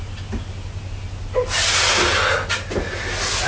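A man breathing hard mid-exercise: one forceful exhale about one and a half seconds in, then a second, fainter one about a second later.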